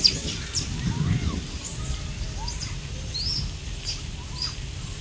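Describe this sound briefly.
Many short, high chirps and squeaks from animals calling, scattered throughout over a steady low rumble.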